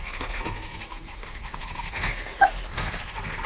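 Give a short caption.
Dogs panting steadily, with scattered light clicks and knocks as a puppy paws at a wire cage.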